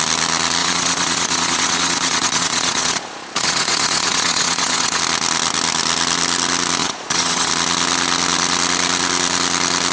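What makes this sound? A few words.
aircraft engine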